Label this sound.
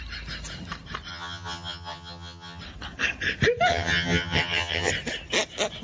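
laughter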